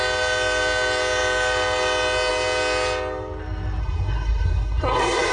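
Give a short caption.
Diesel locomotive's multi-chime air horn sounding three long blasts for a grade crossing.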